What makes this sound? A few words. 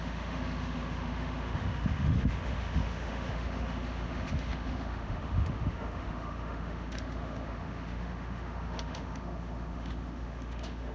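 vehicle engine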